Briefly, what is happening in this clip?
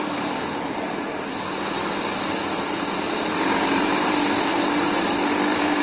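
Yamaha WR450F's single-cylinder four-stroke engine running on the move.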